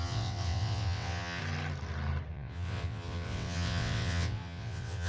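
Monster truck engine running loud with a deep rumble, the throttle rising and falling as it drives across the dirt. Near the end comes a short, loud crash as the truck goes up onto a stack of crushed cars.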